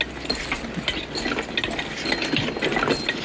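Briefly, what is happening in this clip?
Metal spoons clinking and scraping on tin plates as a group of men eat, an irregular clatter of small clicks with the odd short metallic ring.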